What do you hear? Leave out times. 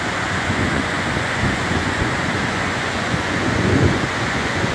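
Large waterfall in full spate, swollen with snowmelt, rushing over rocks in a steady, unbroken noise.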